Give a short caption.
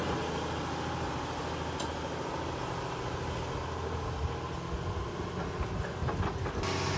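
Large military wrecker truck's engine running steadily under load.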